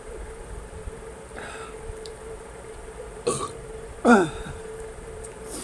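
A man burping twice: a short burp about three and a half seconds in and a louder one just after, both falling in pitch. A faint steady whine runs underneath.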